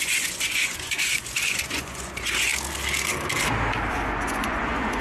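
Irregular crisp crunching and crackling, a quick run of short clicks, for about four seconds. Then a steady low rumble of road traffic takes over.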